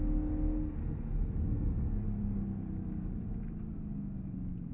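Audi S5 with an AWE Tuning aftermarket exhaust driving, heard from inside the cabin. The engine note holds, drops about a second in, then sinks slowly as the car eases off.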